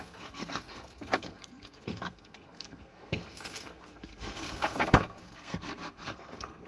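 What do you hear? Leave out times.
Large kitchen knife cutting and scraping through catfish on a wet wooden cutting board.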